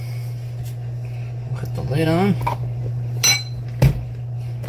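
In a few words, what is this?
tumbler barrel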